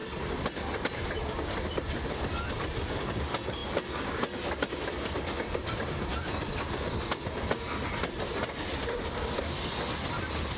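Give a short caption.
Loaded covered hopper cars of a grain train rolling past close by: a steady rumble of steel wheels on rail, with a rapid clickety-clack of wheels clicking over the rail.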